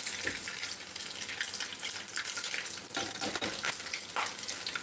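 Salmon patty batter sizzling and crackling in hot oil in a cast-iron skillet as tablespoons of it are dropped in, with a few sharp clicks of the metal spoon against the pan, the loudest about four seconds in.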